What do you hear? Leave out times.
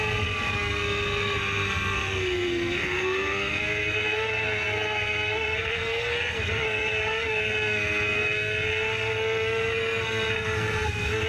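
Racing motorcycle engine at high revs at full race speed, its pitch mostly steady with several brief dips.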